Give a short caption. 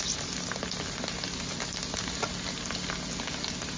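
Pork skin pellets deep-frying in hot oil as they puff up into pork rinds: a steady sizzle with frequent, irregular sharp pops and crackles.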